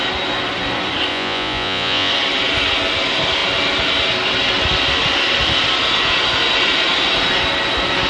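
Robot vacuum running across a hardwood floor: a steady motor whine with brush whirr, growing a little louder about two seconds in.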